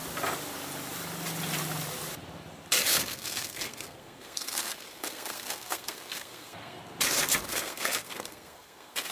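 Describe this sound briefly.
Croquette toast sandwiches sizzling steadily in a vat of hot frying oil.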